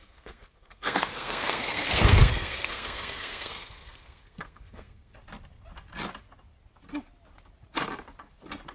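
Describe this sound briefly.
Long-pole oil palm harvesting sickle working in a palm's crown: scattered clicks and leafy rustles as the blade cuts at the fronds.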